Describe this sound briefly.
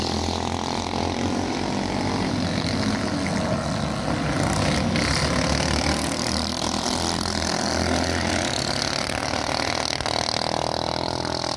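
Several 390cc single-cylinder four-stroke racing kart engines at full race pace on a dirt oval, their pitch rising and falling as the pack passes and accelerates out of the turns.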